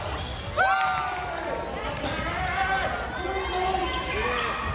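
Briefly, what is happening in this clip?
Basketball game sounds in a large gym: a ball bouncing on the hardwood floor and short high squeaks of sneakers on the court, over the chatter of the crowd.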